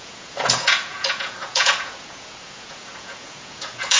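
Small plastic Playmobil parts clicking and rattling as they are handled and pressed onto the toy car's roof: a cluster of clicks about half a second in and another near the end.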